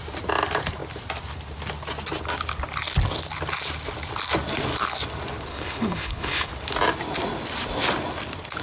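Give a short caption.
Close-up eating sounds: irregular crunching, biting and wet chewing of crisp food.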